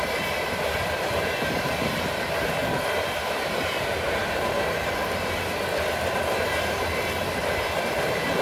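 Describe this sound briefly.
Railway flatcars loaded with wind turbine blades rolling steadily past on a curve: steel wheels rumbling on the rails, with a steady ringing tone above the rumble.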